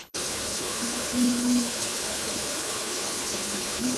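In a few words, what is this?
water tap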